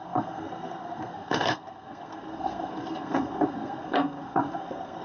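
Tarot cards being shuffled in the hands: a handful of short, separate clacks and flutters of the deck, with quiet between them.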